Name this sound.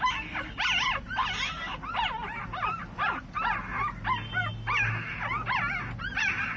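puppy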